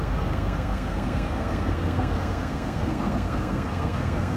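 Slow street traffic: cars and a motorcycle rolling past with a steady low engine rumble and tyre noise, with faint voices in the background.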